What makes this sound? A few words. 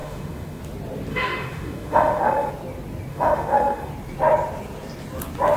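dog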